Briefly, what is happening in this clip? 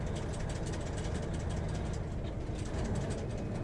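Peterbilt semi truck's diesel engine running steadily under way, a low rumble heard from inside the cab, with a few short clicks and rattles.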